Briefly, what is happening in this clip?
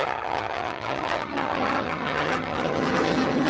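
HAL Tejas fighter's General Electric F404 turbofan heard during display flying.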